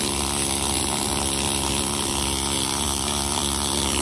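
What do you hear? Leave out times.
Pneumatic needle scaler hammering rapidly and steadily against the rusty steel of a 14-bolt differential, chipping off loose rust scale.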